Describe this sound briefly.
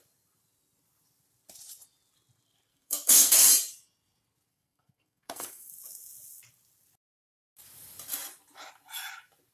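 Metal spatula scraping and knocking against a non-stick frying pan as parathas are turned and pressed while they fry, with hot oil sizzling in the pan. It comes in short separate bursts.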